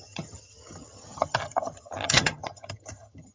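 Handling noise around a car's door and seat: scattered small mechanical clicks and rustles, with a louder rustling scrape a little past halfway.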